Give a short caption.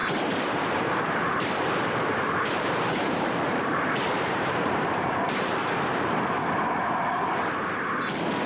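Repeated gunfire from rifles and shotguns.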